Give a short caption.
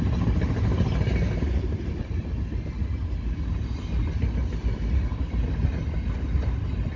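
Freight train's open gondola wagons rolling past close by at speed: a loud, steady rumble of steel wheels on the rails.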